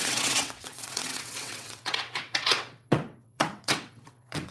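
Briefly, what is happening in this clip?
A deck of tarot cards being shuffled by hand: a run of quick card flicks and slaps.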